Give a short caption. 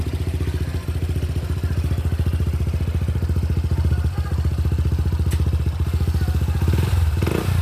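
Honda ADV160 scooter's single-cylinder engine idling through an EXOS RX-7 aftermarket exhaust.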